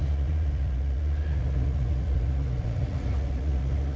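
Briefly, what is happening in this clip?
Boat engine running steadily under way, a constant low drone heard from inside the small boat's pilothouse cabin.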